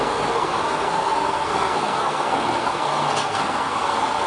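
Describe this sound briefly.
Steady street traffic noise, a constant drone of passing vehicles.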